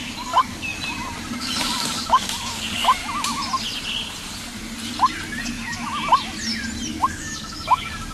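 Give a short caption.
Dry branches and twigs rustling and snapping as they are pulled out of forest undergrowth, with a few sharp cracks.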